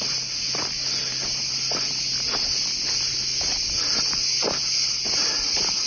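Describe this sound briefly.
Steady shrill buzz of cicadas in the pine trees.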